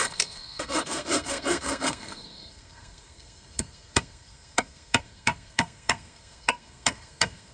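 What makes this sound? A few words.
saw and hammer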